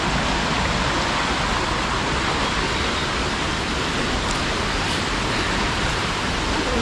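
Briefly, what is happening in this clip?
Fast-flowing creek rushing over shallow rapids: a steady, even rush of water.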